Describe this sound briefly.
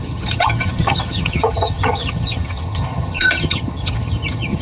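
Chickens clucking, with a few sharp clinks of a spoon and fork against a plate.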